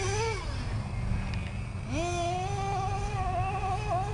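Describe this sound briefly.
Small nitro engine of a Traxxas RC monster truck running at high revs, its pitch wavering up and down with the throttle.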